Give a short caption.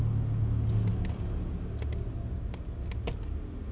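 A handful of sharp clicks and taps as a kitten paws at a plush wind-up chick toy on a plastic tray of dry kibble, knocking the toy over.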